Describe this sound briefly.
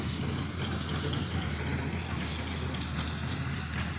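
Farm tractor engine running steadily as it pulls a small square hay baler, slowly fading as it moves away.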